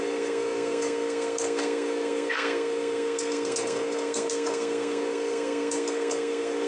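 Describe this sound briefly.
Steady hum with scattered light clicks and ticks of small screws and metal plates being handled and fitted while a slack adjuster repair kit's four screws are installed.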